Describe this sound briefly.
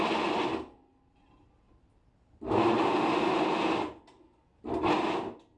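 Drill press bit cutting into the holes of an aluminium plate, cleaning them up one after another.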